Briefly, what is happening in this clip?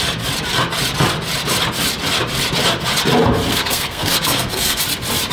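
Body file rasping in quick repeated strokes over tin body solder on a repaired VW T1 door panel, shaving the soft solder down to level the repair.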